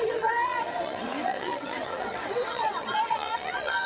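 Crowd chatter: many voices talking over one another, with no single voice standing out.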